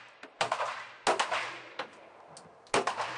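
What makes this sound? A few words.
pistol shots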